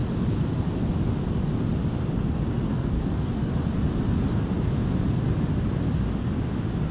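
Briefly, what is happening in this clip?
Wind buffeting the microphone of a camera on a moving bike.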